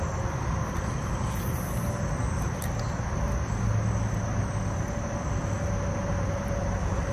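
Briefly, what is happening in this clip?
Insects trilling steadily in one high, unbroken note over a low, steady rumble.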